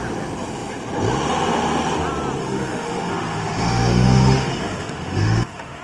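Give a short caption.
Off-road racing jeep engine revving hard again and again, its pitch rising and falling as the jeep is driven through the dirt course.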